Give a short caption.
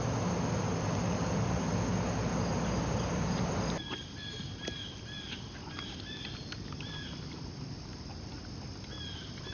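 Insects calling.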